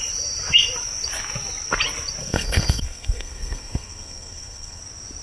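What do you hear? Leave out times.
Rural outdoor ambience.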